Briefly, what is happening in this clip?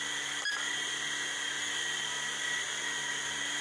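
Jamara Gyro V2 small electric RC helicopter hovering: a steady high motor and rotor whine.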